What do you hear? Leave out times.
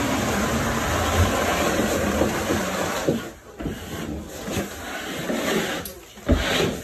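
Hand scraper scraping popcorn texture off a ceiling.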